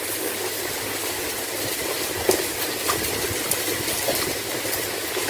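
Fingers mixing and mashing rice with chicken and potato curry gravy on a steel plate: soft wet squishing with a few light clicks, over a steady low hiss.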